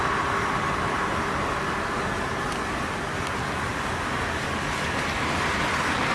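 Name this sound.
traffic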